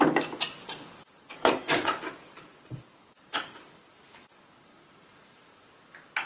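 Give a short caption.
Irregular clicks, knocks and rattles of plastic and metal parts on a Revox B77 reel-to-reel tape deck being handled and fitted back into place as its front panel and head cover are reinstalled.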